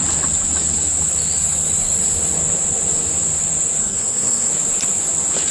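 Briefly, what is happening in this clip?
Steady, high-pitched drone of a summer insect chorus, with a few faint short clicks.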